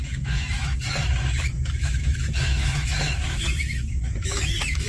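Small servo motors in the Professor Einstein robot's head whirring and scraping in uneven spurts as it moves its eyes and face. A steady low hum runs underneath.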